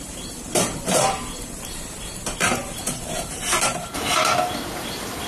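Steel tongs clinking against steel utensils and a stainless steel plate used as a lid on a cooking pan, about five separate clanks, some ringing briefly, as the lid is gripped and lifted off.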